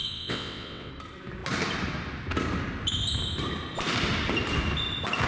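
Badminton rally: sharp racket hits on the shuttlecock about once a second, each echoing in the hall, with short high-pitched squeaks from players' shoes on the court floor.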